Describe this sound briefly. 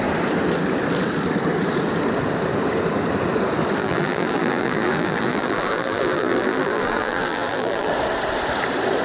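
Creek water running steadily: a continuous rushing with no breaks.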